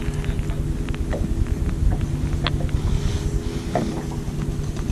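Boat engine idling with a steady low hum, with wind buffeting the microphone and a few scattered faint clicks.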